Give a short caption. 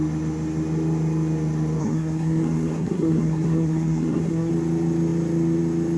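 Supercharged three-cylinder Rotax 1630 engine of a 2017 Sea-Doo RXT-X 300 with an aftermarket thru-hull exhaust, running hard on the throttle while tied up in water.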